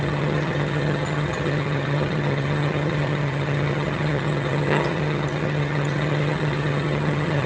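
Steady low hum, with a faint tap about four and a half seconds in.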